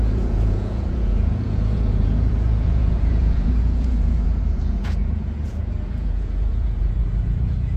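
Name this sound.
rumble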